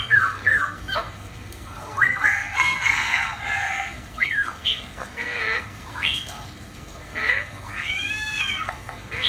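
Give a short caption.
Cuban amazon parrot calling in bouts of squawks, short chirps and arching whistles that rise and fall in pitch, with brief pauses between.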